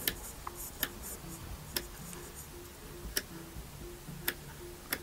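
Tailor's scissors snipping into the seam allowance along a stitched fabric edge: about six small, sharp clicks at uneven intervals, one for each cut.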